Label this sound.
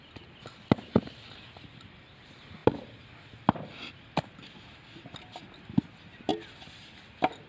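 brick moulding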